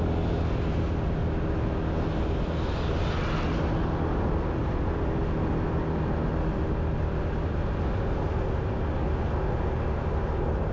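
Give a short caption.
A motor vehicle's engine running steadily under road noise.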